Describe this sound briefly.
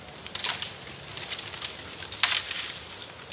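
Dry bamboo leaves, sheaths and twigs rustling and crackling as a bamboo clump is handled and pulled.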